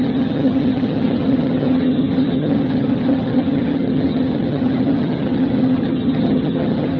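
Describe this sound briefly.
A speeding car's engine running hard with a train's rumble.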